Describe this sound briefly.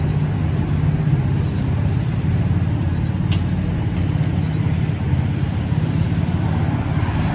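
Road traffic: the steady low hum of car engines running close by, over constant city street noise.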